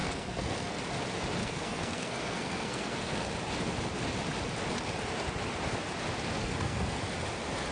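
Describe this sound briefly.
Torrential wind-driven rain and high wind of a supercell's core: a loud, steady rush of rain beating on and around a vehicle. It is the sign of the 80 to 100 mph straight-line winds in the storm's core.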